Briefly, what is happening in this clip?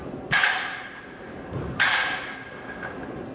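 Heavy plate-loaded barbell clanking against a steel power rack.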